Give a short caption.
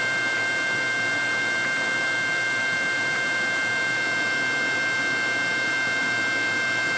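Steady electrical hum with several high, unchanging whine tones over faint hiss. There is no rotor beat and there are no events.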